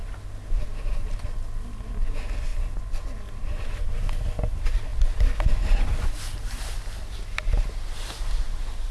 Inside the clothesshop in Baltimarket
clothesshop in Baltimarket near Baltijaam. (jaak sova)
18 April 2011, ~15:00